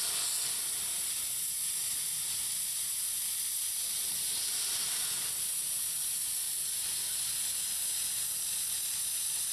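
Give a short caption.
Loud, steady hiss of steam escaping from the 1924 Wee Georgie Wood narrow-gauge steam locomotive.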